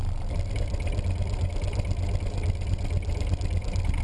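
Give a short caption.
Cruiser motorcycle engines idling with a steady low rumble close by, with a few swells as engines are revved and bikes pull away in a group.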